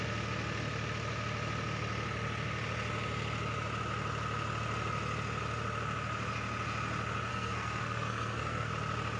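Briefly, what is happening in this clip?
Powertrac Euro 45 tractor's diesel engine running steadily.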